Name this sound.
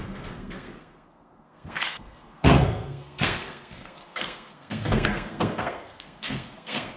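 door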